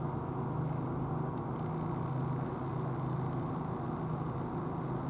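Steady low hum with a constant hiss of background noise, unchanging throughout.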